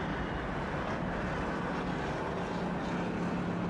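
A 16-car Shinkansen bullet train running along an elevated viaduct at a distance: a steady rushing noise with a faint low hum under it.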